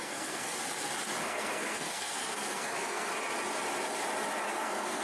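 Ford Fusion electric power steering rack making a grinding, groaning mechanical noise as the steering is turned from side to side. The mechanic puts it down to worn bearings and bushings inside the steering rack, which started after the car drove through a puddle.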